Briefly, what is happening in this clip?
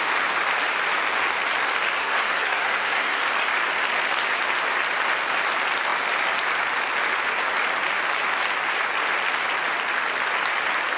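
Theatre audience applauding: a steady, unbroken round of clapping.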